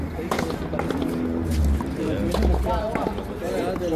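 Ball struck by racquets and hitting the frontón wall during a rally: a handful of sharp cracks, irregularly spaced about half a second to a second apart.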